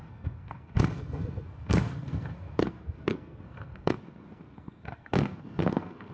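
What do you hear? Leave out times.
Aerial fireworks bursting.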